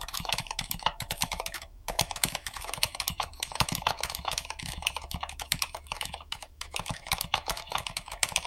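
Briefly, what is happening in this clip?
Typing on a Durgod Hades 68 aluminium 65% mechanical keyboard fitted with Cherry MX Silent Red linear switches, which are dampened, and thin ABS keycaps.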